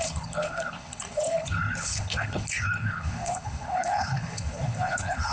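Wet squishing and clicking of a bare hand mixing rice into oily mutton curry on a plate, then wet smacking as a handful is eaten. Many short, irregular wet clicks rather than any steady sound.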